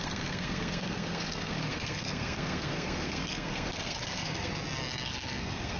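Several ATV and dirt bike engines running together at road speed. Revs rise and fall about four and a half seconds in.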